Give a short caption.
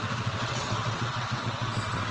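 A motor vehicle engine running nearby under steady background noise.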